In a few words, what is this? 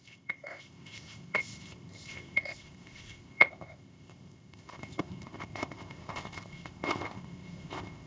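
mortar and pestle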